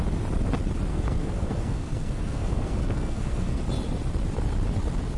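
Wind buffeting the microphone of a moving motorcycle, a loud, steady rumble with the engine and road noise under it.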